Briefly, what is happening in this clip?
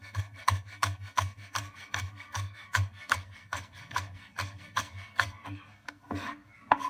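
Kitchen knife chopping green chillies on a wooden cutting board.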